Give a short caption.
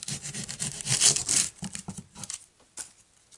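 Plastic wrapping being snipped with scissors and torn and peeled off a cooked chicken salami log, crinkling and rustling in irregular bursts with short pauses between.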